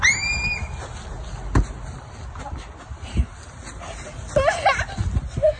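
A young child's short, high-pitched squeal, a single sharp thump about two seconds later, and another brief child's vocal call near the end, over faint outdoor background.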